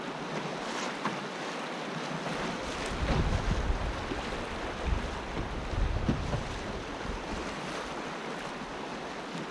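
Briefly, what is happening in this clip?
Fast river current rushing and splashing around a canoe running choppy riffles, with scattered short splashes against the hull.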